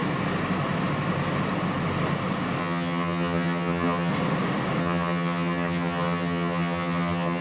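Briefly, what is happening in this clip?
JCB backhoe loader's diesel engine running steadily while its backhoe arm digs, with no change in pitch or level.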